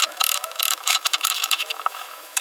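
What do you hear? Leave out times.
Hands handling and pleating a soft gyoza dough wrapper on a worktop.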